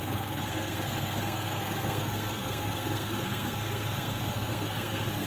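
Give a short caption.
Tricycle's motorcycle engine running as it rides, heard from inside the sidecar.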